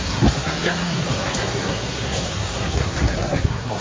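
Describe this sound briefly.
Steady low engine drone of heavy construction machinery, with faint voices in the background and a few light knocks.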